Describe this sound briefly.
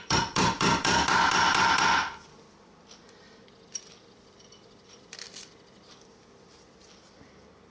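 Upholstery tacks being hammered into a wooden stool frame to fix cloth.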